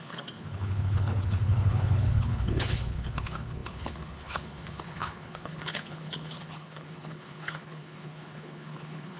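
Small metal clicks and taps of a tool working the screw that holds the breaker points in the tractor's Delco distributor. A low rumble swells about half a second in and fades away over the next few seconds.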